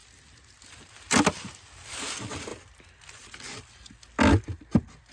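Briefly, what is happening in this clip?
Wooden beehive boxes and covers being handled.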